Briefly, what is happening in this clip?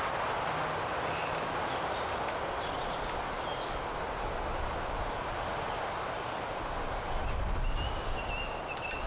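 Hand auger slowly boring into a wooden post, a steady grinding hiss of the bit cutting wood.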